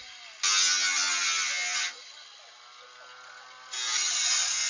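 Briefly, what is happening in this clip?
Handheld electric power tool cutting a hole in a steel sheet: a motor whine with a harsh, hissing metal-cutting noise, in three runs with short pauses.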